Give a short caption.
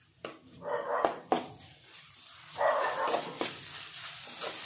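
Slotted metal spatula stirring and scraping sliced onions and green chilli as they fry in oil in an aluminium kadai, with a steady sizzle and a few sharp knocks of the spatula against the pan.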